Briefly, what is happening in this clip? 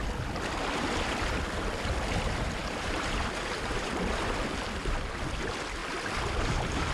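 Wind buffeting the microphone and sea water rushing and splashing against a small sailing yacht's hull in a choppy sea.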